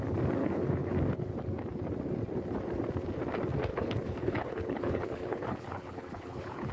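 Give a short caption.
A speedboat's 75-horsepower outboard motor running steadily at cruising speed, with wind buffeting the microphone.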